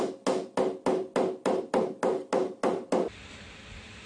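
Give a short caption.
Hammer blows: two single strikes.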